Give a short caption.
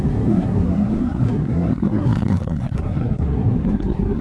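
Cabin noise inside an Airbus A321-211: the steady run of its CFM56 engines and a low rumble from the wheels as the jet rolls along the ground after landing.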